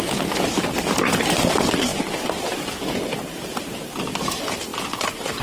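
Wild boars moving over forest ground: irregular hoof steps with crackling and rustling of soil and leaf litter.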